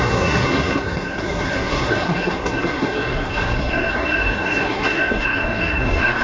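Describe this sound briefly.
Empty intermodal well cars of a CSX freight train rolling past, steel wheels clattering and rumbling on the rails.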